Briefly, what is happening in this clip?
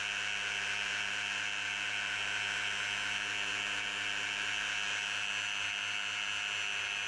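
Steady motor-like drone at one constant pitch, with a strong high hiss over it and no change in speed.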